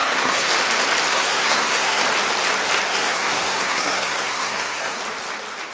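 A large concert-hall audience applauding, fading out gradually over the last few seconds.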